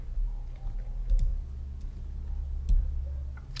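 A few faint, scattered clicks over a steady low hum during a pause in speech.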